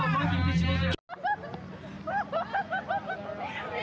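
Teenagers' overlapping voices and shouting inside a school bus over the steady low hum of its engine, cut off abruptly about a second in; then a group outdoors yelling in short, excited shouts.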